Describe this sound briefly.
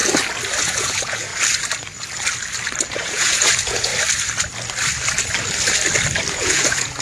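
Shallow floodwater splashing and sloshing, as with steps wading through it, with many small splashes over a faint steady low hum.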